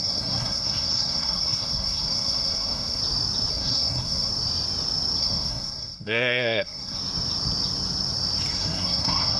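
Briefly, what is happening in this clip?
Insects trilling in a steady, high-pitched chorus with an even rapid pulse.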